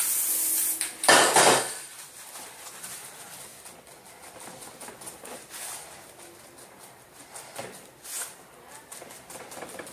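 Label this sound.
spray paint can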